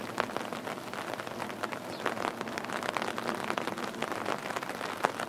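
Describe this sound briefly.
Steady rain falling, heard as a constant hiss thick with small, close drop taps.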